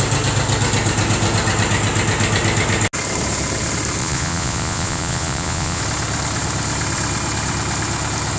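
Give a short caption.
A farm engine idling with a pulsing low rumble just after a cold start that needed a boost from a battery charger.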